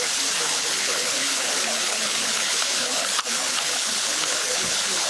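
Indistinct voices of several people talking in the background over a steady hiss. A brief click a little under three and a half seconds in.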